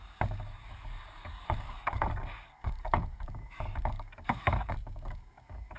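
Small waves slapping irregularly against the hull of a drifting radio-controlled catamaran, faint, with a low rumble of water and wind, picked up by a camera mounted on the boat. No motor can be heard running.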